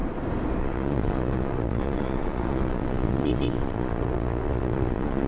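Bajaj Pulsar 150 single-cylinder motorcycle engine running steadily under way, mixed with road and wind rush. Two brief sharp high sounds come about three and a half seconds in.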